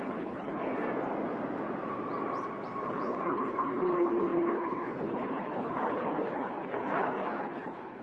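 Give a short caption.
Jet airliner passing by: a loud, steady rush of engine noise with whining tones that slowly fall in pitch.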